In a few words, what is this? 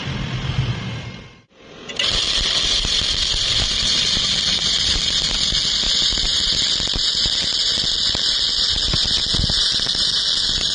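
welding arc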